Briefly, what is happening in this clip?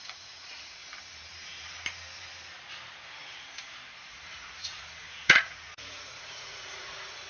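Metal tools tapping and clinking on a disassembled two-stroke engine's cast aluminium crankcase.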